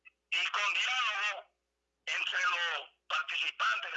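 Speech only: a voice talking over a telephone line, in three short phrases with brief pauses between them.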